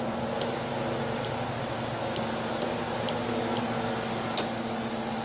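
Steady mechanical hum with a low drone, overlaid by light, sharp clicks about once a second.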